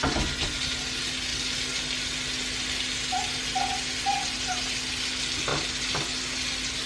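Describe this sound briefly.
Water running from a kitchen faucet into a stainless steel sink, with scattered knocks and clatter.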